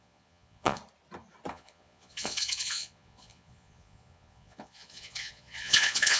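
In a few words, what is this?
spray can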